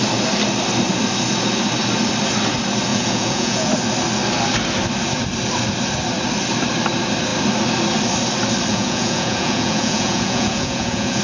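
Steam escaping from the NSW C36 class steam locomotive 3642, hissing steadily from low down beside its front wheels.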